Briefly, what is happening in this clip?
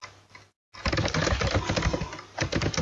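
Typing on a computer keyboard.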